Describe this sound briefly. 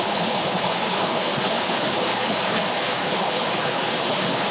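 Steady rushing airflow noise in the cockpit of a DG-505 two-seat glider in flight, with a faint steady hum underneath.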